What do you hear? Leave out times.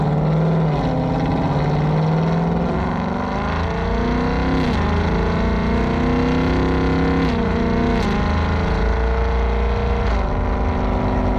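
Ford Mustang 5.0 GT's V8 through a Borla ATAK cat-back exhaust under way: the revs climb and drop through several gear changes.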